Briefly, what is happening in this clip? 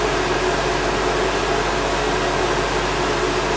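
Old Soviet-era wall-mounted electric hand dryer running steadily, its fan blowing hot air with a constant motor hum.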